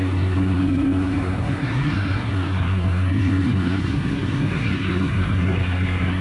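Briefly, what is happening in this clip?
Claas Jaguar 970 self-propelled forage harvester chopping maize, its engine running steadily under load as a constant low hum.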